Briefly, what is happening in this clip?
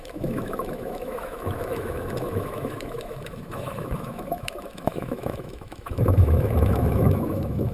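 Muffled underwater noise picked up through a waterproof camera housing.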